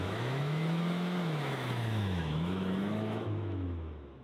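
Old pickup truck's engine revving hard as it launches with the clutch dropped for an attempted burnout: the revs climb, dip briefly about two and a half seconds in, climb again, then fade as the truck pulls away. The tires don't spin.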